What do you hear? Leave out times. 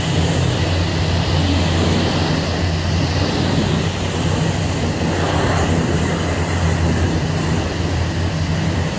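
High-pressure water spraying in a car wash bay, rinsing soap off a car, over a steady low mechanical hum.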